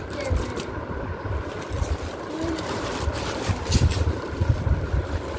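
Plastic bag wrapping crinkling and rustling as a bagged artificial flower garland is lifted and handled, with low bumps from handling near the microphone.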